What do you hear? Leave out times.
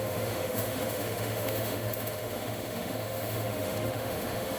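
Centre lathe turning a large steel shaft, the cutting tool running a steady cut over the motor and gearbox hum.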